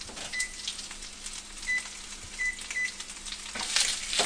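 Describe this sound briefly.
Spinach sautéing in a frying pan with a little olive oil: a steady sizzle with crackles, and now and then a click or knock of stirring in the pan. A steady low hum runs underneath.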